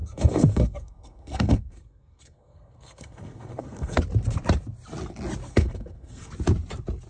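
Handling noise: the phone's microphone rubbing and bumping against the boat's surfaces as it is moved, in loud, uneven bursts every half second to a second with a short lull about two seconds in.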